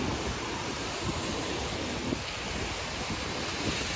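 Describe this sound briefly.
Steady hiss of rain and wet city street.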